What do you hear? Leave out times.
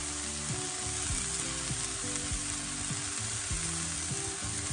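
Onions, green peas and spices sizzling in oil in a nonstick frying pan, stirred with a wooden spatula.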